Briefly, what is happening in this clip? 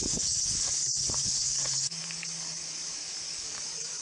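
Loud, steady high-pitched chorus of cicadas in a sunny subtropical forest, shifting abruptly in pitch and loudness a few times, with faint footsteps on the path underneath.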